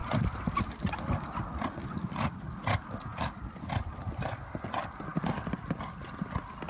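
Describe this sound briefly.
Hoofbeats of a mare loping on loose sandy dirt.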